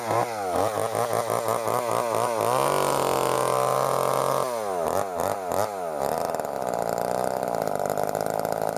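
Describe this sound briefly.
Montgomery Ward chainsaw with a 10-inch guide bar.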